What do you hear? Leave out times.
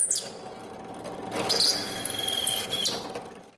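Benchtop drill press running a conical bit into the screw holes of a steel vise jaw plate, giving high squeals that slide up and down in pitch.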